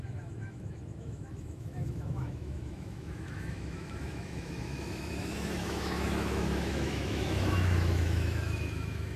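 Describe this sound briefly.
A motor vehicle passing by.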